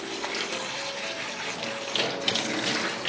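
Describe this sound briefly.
Water running steadily from a handheld shower sprayer, splashing on a dog's wet coat and into a stainless steel grooming tub as the shampoo is rinsed out.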